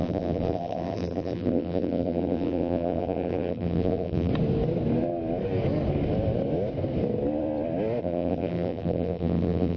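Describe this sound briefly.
Motocross dirt bike engine revving hard, its pitch rising and falling over and over with the throttle through turns and straights, picked up by a helmet-mounted camera on the rider.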